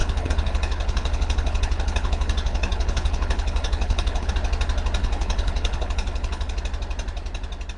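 Ford Model T's four-cylinder flathead engine idling with a rapid, very even pulse of firing strokes, fading out near the end.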